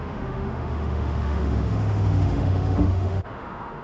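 Motor vehicle engine rumbling nearby, growing steadily louder, then cutting off abruptly about three and a half seconds in.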